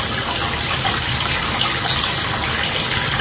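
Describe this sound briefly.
Thin stream of water from a wall-mounted tap running steadily and faintly into a wash basin, splashing into the shallow water swirling around the drain.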